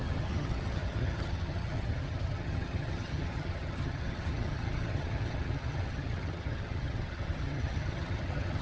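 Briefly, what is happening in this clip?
Heavy diesel engines of an International dump truck and a LeeBoy 8515B asphalt paver running steadily in a loud, low rumble while the truck feeds asphalt into the paver.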